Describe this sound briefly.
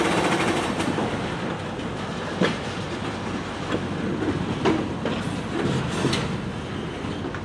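Freight train of covered hopper cars rolling slowly past, steel wheels and couplers knocking and clanking on the rails.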